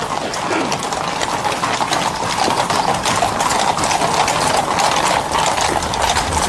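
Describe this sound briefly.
Horses' hooves clopping on stone paving in a steady, dense run of hoofbeats as a horse-drawn chariot passes.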